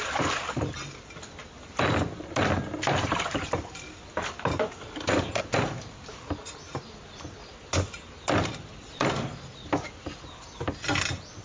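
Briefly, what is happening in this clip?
Cleaver chopping into a large fish on a thick wooden chopping block.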